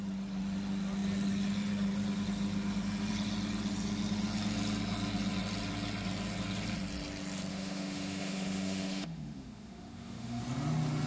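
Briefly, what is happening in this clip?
Lamborghini V12 supercar engine idling steadily.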